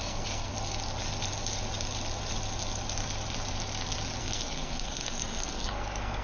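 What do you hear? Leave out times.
Small dried anchovies sizzling and crackling steadily as they fry in a wok of hot oil.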